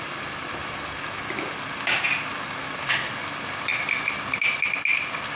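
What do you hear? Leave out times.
Chicken pieces frying with onion and tomato in oil in a pot, giving a steady sizzle.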